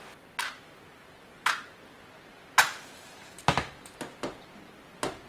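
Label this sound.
firewood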